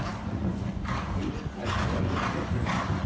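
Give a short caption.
A show-jumping horse cantering on a sand arena floor.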